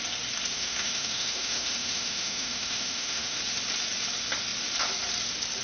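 Torn Swiss chard leaves sizzling in hot coconut oil in a frying pan, a steady hiss, with a couple of faint clicks about four and a half seconds in.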